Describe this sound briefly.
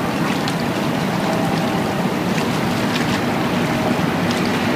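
Tugboat's diesel engine running steadily as it moves a large bridge pontoon, heard as a continuous low hum under a steady wash of noise, with a few faint ticks.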